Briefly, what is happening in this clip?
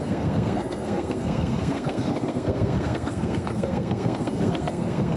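A diesel locomotive hauling a passenger train passes close at speed, the coaches' wheels clacking over the rail joints in a steady rhythm under a loud rush of noise.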